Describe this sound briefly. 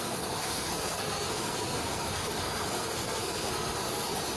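Loud, steady rush of the Eisbach standing river wave: fast-flowing water breaking into churning white water, unchanging throughout.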